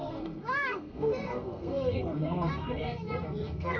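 Young children shouting and calling out, several high voices overlapping, with one loud high call about a second in.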